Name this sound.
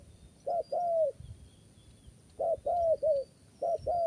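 dove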